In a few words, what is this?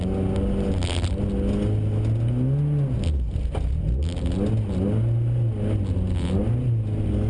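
car engine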